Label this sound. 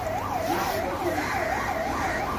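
siren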